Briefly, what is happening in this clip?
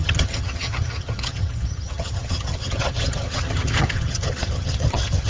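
A knife slitting and scraping through the flesh of a raw whole sturgeon on a table covered with a plastic sheet, with the plastic crinkling under the hands.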